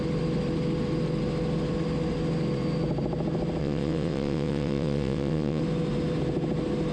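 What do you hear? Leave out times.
Robinson R44 helicopter in flight, its piston engine and rotors running steadily at a constant pitch.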